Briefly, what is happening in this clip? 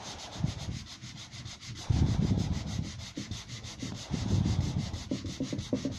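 Hand sanding block with a mesh abrasive face rubbed back and forth in quick strokes over the sprayed paint on a plywood panel, flatting down a blemish.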